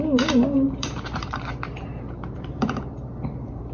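A voice humming a wavering note through the first second, then small sharp clicks and cracks of cooked crab shell being broken and picked apart by hand over plates. There are a few close together about a second in and single ones near the three- and four-second marks.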